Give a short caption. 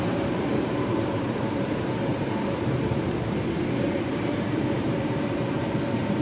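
Steady, loud rumbling background noise with no distinct events: the machinery-like din of a large indoor hall.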